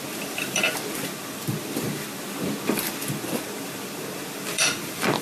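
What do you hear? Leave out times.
Rabbit digging at and shoving its woven basket bed across a tile floor, which the owner reads as the rabbit getting mad: short bursts of rustling and scraping.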